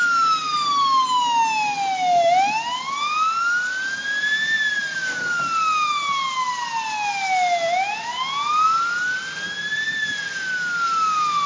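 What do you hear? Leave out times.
Emergency vehicle siren on a slow wail.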